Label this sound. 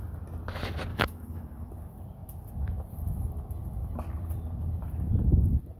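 wind noise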